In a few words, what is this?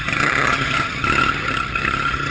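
ATV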